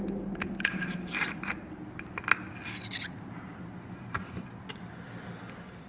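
Internal snap ring pliers and a steel snap ring clicking and scraping against the bore of a scooter CVT rear driven pulley as the ring is compressed and pulled out. There are sharp metallic clicks and a brief scrape over the first three seconds or so, then only a few faint ticks.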